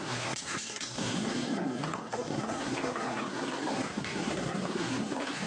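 Hands working on a flat-screen TV's plastic back cover, a steady run of clicks, knocks and clatter over a constant low electrical hum.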